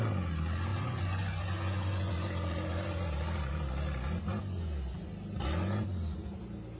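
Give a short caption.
Off-road 4x4 engine revving hard in repeated bursts, its pitch rising and falling, with stretches of rushing noise.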